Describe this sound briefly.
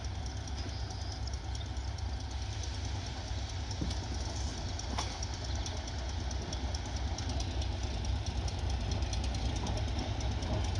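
Diesel locomotive hauling passenger coaches toward the listener, its engine running with a steady low drone and a few sharp clanks from the train. It grows gradually louder as it draws near.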